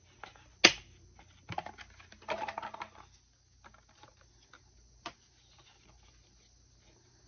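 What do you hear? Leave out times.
Intermittent handling sounds of a plastic bottle and foam craft pieces on a desk: a few sharp taps and knocks, with soft rustling and brief low rumbles in between.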